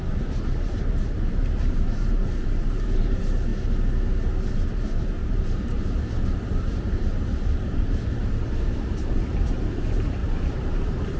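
Steady low rumble of city street traffic, an even drone with no distinct events.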